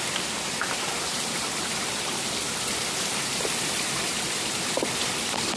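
Spring water trickling and splashing down a rock face, a steady rushing hiss. A few sharp clicks near the end.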